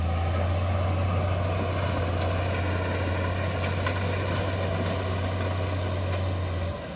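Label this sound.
bulldozer engine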